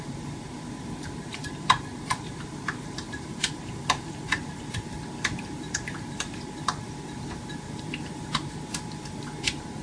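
Calico cat pawing at the water in her water bowl: faint, irregular clicks and small splashes as her paw taps the bowl and scoops out water, about two a second.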